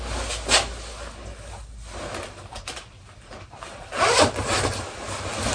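Zipper of a fleece hoodie being pulled open, the main zip rasp about four seconds in, then fabric rustling as the jacket is slipped off the shoulders.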